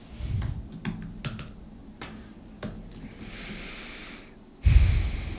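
Scattered clicks of computer keys and a mouse. A short hissy stretch follows, then a sudden louder rush of noise about four and a half seconds in.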